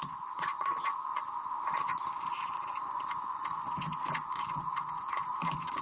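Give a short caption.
Irregular light clicks and taps of hands handling an opened EV charger's plastic housing, circuit board and wiring, over a steady high-pitched hum.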